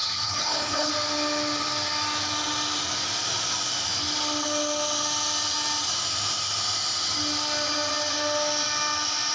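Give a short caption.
CNC router spindle whining steadily as its small bit carves a relief pattern into a wooden panel.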